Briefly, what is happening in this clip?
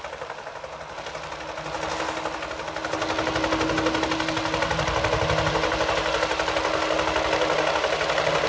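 Bell 47J Ranger piston helicopter coming in to land: the rapid beat of its two-bladed main rotor over the engine, growing steadily louder as it nears.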